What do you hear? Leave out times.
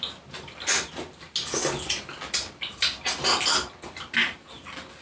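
Mouth eating sounds: irregular short, faint sucks and slurps as snail meat is sucked out of the shells.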